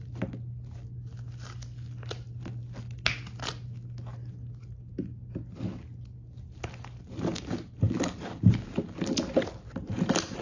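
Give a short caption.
Hands squeezing and kneading a sticky chocolate-brown slime, giving a run of crackling clicks and pops.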